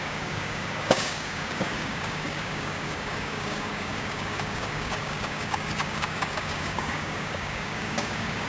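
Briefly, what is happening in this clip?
Steady workshop fan hiss with a faint hum, over a small screwdriver wrapped in a rag being worked down inside a diesel injector bore to clean the injector seat.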